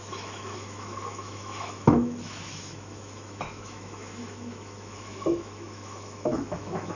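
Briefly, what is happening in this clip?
A metal saucepan and stainless steel bowls clanking in a stainless steel kitchen sink while water runs from the tap.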